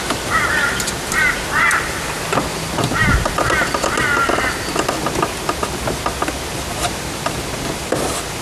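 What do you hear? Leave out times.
Scattered clicks and taps of a screwdriver against the plastic dashboard trim around the instrument cluster.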